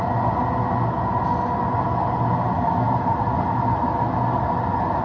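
Simulated electric-train running sound from a driving simulator's speakers: a steady rumble of wheels on rail with a constant motor whine as the train runs along.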